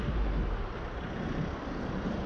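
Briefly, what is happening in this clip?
Street ambience: a steady hum of city traffic.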